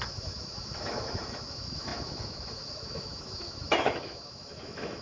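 Truck-mounted borewell drilling rig running with a low rumble, and sharp metal clanks as the crew works the drill pipe at the rig, the loudest about three and a half seconds in. A steady high-pitched buzz runs underneath.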